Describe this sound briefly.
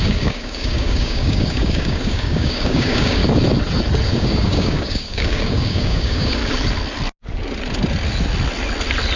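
Wind rushing over the microphone and the steady low rumble of a cross-country mountain bike rolling fast down a dirt trail.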